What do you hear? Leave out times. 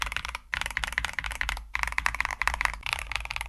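Typing test on a tray-mount Keychron V5 mechanical keyboard with Wuque Studios Aurora Clear switches, Keychron Pixel Universe OSA dye-sublimated keycaps, tape and PE foam mods and lubed, Holee-modded stabilizers. A steady, dense run of keystrokes with a couple of brief pauses.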